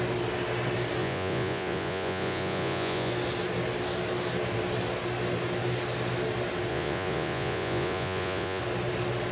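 Steady mechanical ventilation hum with constant low tones, and a few faint high rasps as a straight razor passes over lathered stubble.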